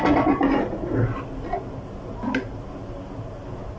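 Metal ladle stirring kidney bean curry in a metal pot, scraping and clinking against the pot. The clatter is loudest in the first half-second, then falls to quieter stirring with a few light ticks.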